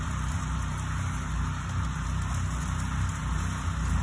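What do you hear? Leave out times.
The small gasoline engine of a soft-wash pressure-washing rig runs steadily at an even speed, with the hiss of water spraying from the hose on top.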